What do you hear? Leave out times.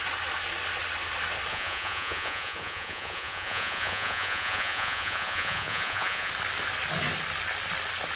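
Frogs deep-frying in hot oil: a steady, dense sizzle.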